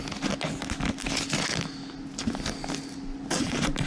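Crinkling and crackling of thin plastic as a trading card is handled and worked into a soft plastic penny sleeve, in irregular short rustles and taps.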